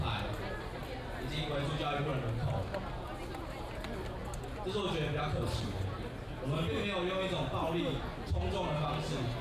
Xuzhou Rd., Zhongzheng Dist. - High school student protests
Protest, High school student protests
Zhongzheng District, Taipei City, Taiwan, 5 July 2015, 15:55